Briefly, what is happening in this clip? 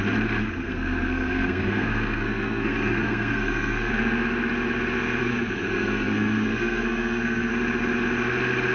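Outboard engine of an Allison XB2002 performance boat running at speed, with wind and rushing water. The engine note holds steady, shifting slightly up or down a few times.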